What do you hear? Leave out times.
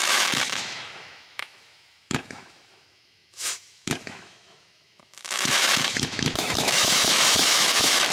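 Brothers Pyrotechnics 'Light Brigade' 350-gram fireworks cake firing shot after shot.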